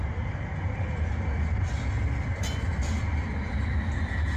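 CAF Urbos 3 tram approaching along street-level track: a steady low rumble that grows slightly louder as it nears, with a faint high steady whine joining about three and a half seconds in.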